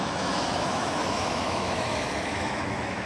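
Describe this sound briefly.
Steady road traffic on a wide city avenue.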